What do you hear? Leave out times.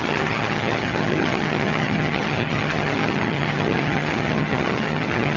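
Heavy rain falling on a paved road and puddles, a steady even hiss.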